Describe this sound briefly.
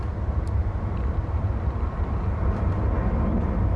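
Jet engines of an Airbus A350-1000, Rolls-Royce Trent XWB turbofans, at takeoff thrust through the takeoff roll and liftoff.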